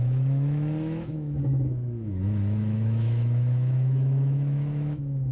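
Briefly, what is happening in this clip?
Toyota Corolla TE72 wagon's engine heard from inside the cabin while driving, revving up through the gears: its pitch climbs under acceleration and falls back at each gear change, several times over.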